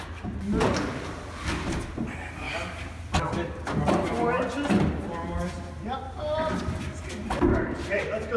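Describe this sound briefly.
A heavy pre-built wooden staircase being pushed and shifted into place, giving several knocks and thumps.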